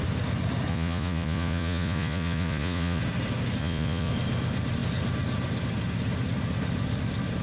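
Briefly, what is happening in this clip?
Potash covered hopper cars of a freight train rolling past, with a steady rumble of wheels on rail that slowly fades.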